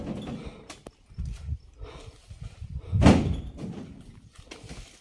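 Oil palm fruit bunches thrown up into a pickup truck's bed with a pole, landing with thuds: one heavy thud about three seconds in, lighter knocks before and after.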